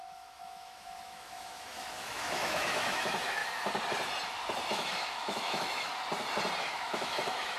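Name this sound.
freight train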